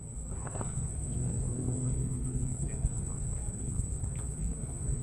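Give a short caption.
Insects, crickets or the like, calling in one steady, unbroken high-pitched drone, over a low rumble.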